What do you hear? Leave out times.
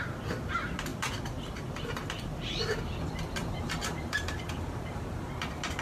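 Clusters of light metallic clicks and taps as a straightedge and feeler gauge are set against a Subaru EJ25's aluminium cylinder head, checking whether the sanded deck is flat.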